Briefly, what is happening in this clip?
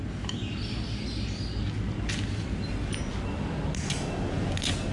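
Scattered sharp metal clicks and clinks as a welding clamp and electrode holder are handled and set on a motorcycle's steel rear sprocket hub.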